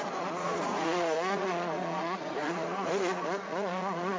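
Several 125cc two-stroke motocross bikes racing, their engines revving up and down in overlapping rising and falling pitches.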